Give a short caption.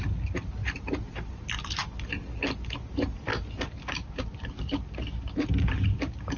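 Close-up chewing and eating sounds of saucy deshelled seafood boil eaten by hand: irregular wet clicks and smacks throughout.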